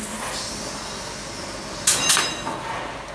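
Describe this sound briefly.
Metal fittings of a compression tester clicking as its hose and adapter are handled on a diesel engine.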